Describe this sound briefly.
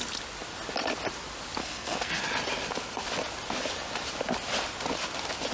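Hands mixing damp groundbait in a plastic bucket: irregular crunching and rustling.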